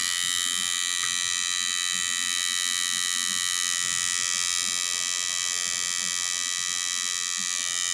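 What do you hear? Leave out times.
Coil tattoo machine buzzing steadily as its needle works into skin, a constant high buzz that holds the same pitch and level throughout.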